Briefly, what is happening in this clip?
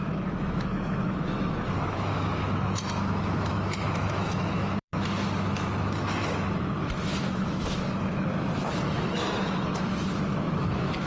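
Steady low hum under a hiss, with a few faint clicks scattered through it.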